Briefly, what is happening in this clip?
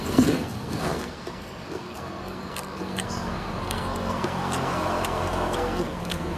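A person chewing a mouthful of rice with anchovy sambal, with scattered light clicks of a metal spoon against the plate.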